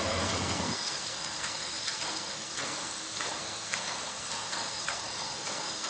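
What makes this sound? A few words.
train horn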